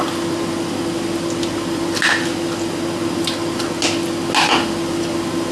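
Metal spoon clinking against a stainless-steel saucepan and a plastic tub while soft ricotta is scooped out and dropped in: a handful of sharp clinks, the loudest a little under two and a half seconds in and two close together about four and a half seconds in.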